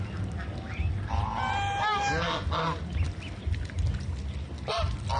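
Domestic geese honking. A run of honks comes about one and a half seconds in, and two more short honks follow near the end.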